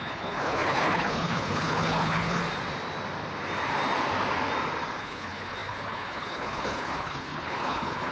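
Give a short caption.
Road traffic: vehicles passing one after another, each a swell of noise that rises and fades.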